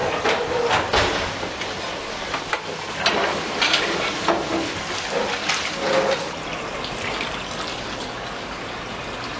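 Water running and splashing in an udon noodle-rinsing sink, with scattered clinks and knocks from bowls and utensils in the first part.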